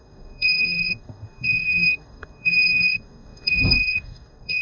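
An FPV quadcopter's onboard buzzer beeping, a high tone about half a second long repeating once a second, as a downed quad's lost-model alarm does. There is one low thump about four seconds in.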